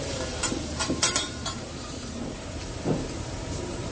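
Food sizzling on a hibachi griddle with a steady hiss, and a quick cluster of sharp metal clicks about a second in.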